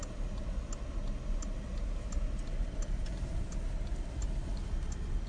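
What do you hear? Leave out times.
Steady low rumble of a car's engine and tyres heard from inside the cabin while driving slowly on a dirt track, with faint light ticks scattered through it.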